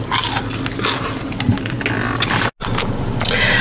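Someone eating crispy hot wings: scattered crunching bites and chewing, with a low steady hum underneath.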